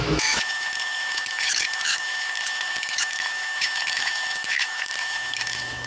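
Screwdriver turning out Torx screws from a plastic shop-vac motor housing: a scatter of small clicks and scrapes of the tool in the screw heads, over a faint steady high whine.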